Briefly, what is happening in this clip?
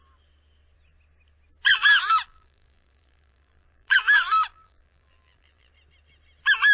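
Southern screamer (chajá) calling.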